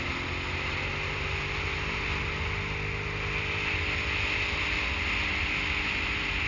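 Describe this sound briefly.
Sport motorcycle engine running through a run of curves, its pitch rising and falling with the throttle over steady wind noise on the bike-mounted microphone.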